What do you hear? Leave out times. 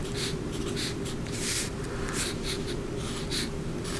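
Sharpie permanent marker writing digits on paper.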